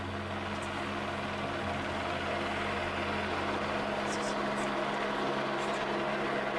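Light helicopter's rotor and turbine running steadily as it flies slowly, towing a stringing line. It makes a constant drone with several steady tones that hold their pitch.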